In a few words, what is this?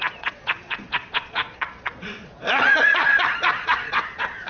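laughter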